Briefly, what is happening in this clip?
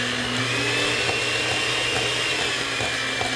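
Electric hand mixer running faintly while creaming butter and sugar in a glass bowl.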